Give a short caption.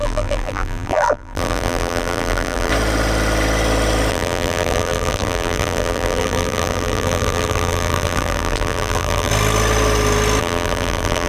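John Deere 1025R compact tractor's three-cylinder diesel running steadily while its front loader scrapes up and lifts dirt, the engine note wavering slightly as the loader works.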